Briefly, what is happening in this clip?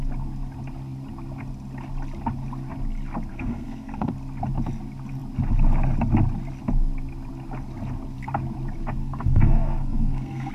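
Sea water slapping and knocking against a fishing kayak's hull, in irregular surges over a steady low hum.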